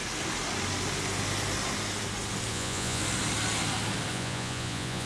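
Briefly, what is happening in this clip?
Road traffic: cars passing slowly close by.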